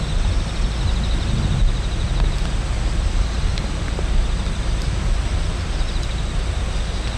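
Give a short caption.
Outdoor background noise: a steady low rumble and hiss.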